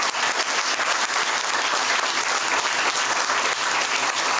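Audience applause: a roomful of people clapping, a dense, steady, loud patter of claps.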